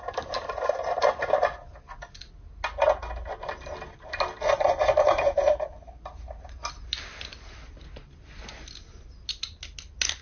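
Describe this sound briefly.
Ratchet wrench tightening small 8 mm nuts on an engine's timing belt cover.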